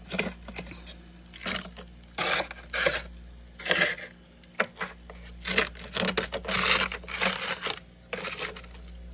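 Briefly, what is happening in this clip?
Crisp crunching and scraping of freezer frost in clusters of sharp crackles.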